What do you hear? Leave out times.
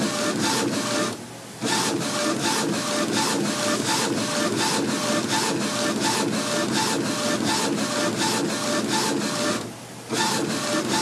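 Epson Stylus S22 inkjet printer, converted for direct-to-garment printing, printing onto fabric.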